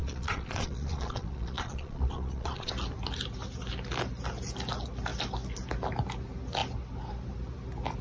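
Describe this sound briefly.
Small dog chewing and crunching bites of roti flatbread: faint, irregular crunches and mouth clicks.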